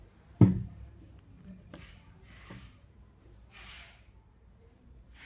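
Handling noise close to the microphone: one sharp knock about half a second in, two light clicks a little later, then soft rustling sounds twice near the end.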